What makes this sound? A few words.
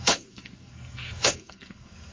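rifle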